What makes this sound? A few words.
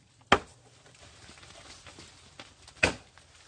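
wood chopping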